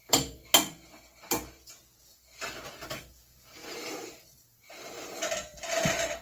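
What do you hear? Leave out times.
Hands fitting a new urethane drive belt onto the metal pulleys of a Busy Bee B324 bandsaw: irregular rubbing and scraping of the belt on the pulleys, with scattered clicks and knocks.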